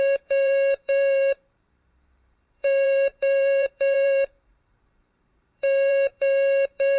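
Morse code practice tone sending the letter O (dah-dah-dah) three times: three groups of three long, steady, identical beeps, with a pause of about a second between groups.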